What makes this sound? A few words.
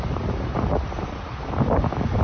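wind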